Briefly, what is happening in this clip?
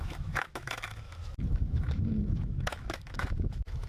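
Skateboard wheels rumbling over rough asphalt, broken by repeated sharp clacks of the board's tail popping and the deck slapping down on the ground during kickflip attempts.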